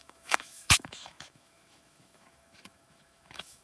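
Handling noise close to the microphone: a few light, sharp clicks and knocks, the loudest about a second in and a smaller one near the end.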